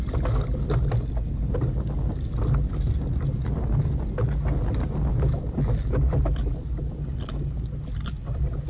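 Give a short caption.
Wind buffeting an action-camera microphone on a kayak at sea, a loud low rumble with scattered knocks from handling the fishing gear and the fish.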